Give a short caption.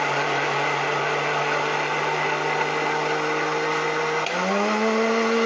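National electric blender running, blending chopped onion, ginger and green chillies with water into a paste.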